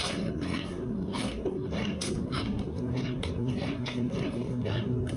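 Close-up chewing and biting of crisp raw vegetables, with irregular crunches about three times a second over a steady low hum.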